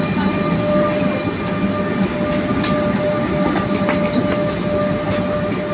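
Rodalies de Catalunya electric commuter train pulling away from the platform: a steady running noise with a steady high whine, and a few light clicks from the wheels. It eases slightly as the train moves off.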